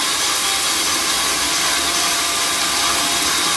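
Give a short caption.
Food sizzling in oil in an electric pan, a steady hiss.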